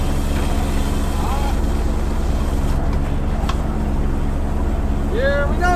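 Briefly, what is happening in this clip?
Fishing boat's engine running with a steady low hum.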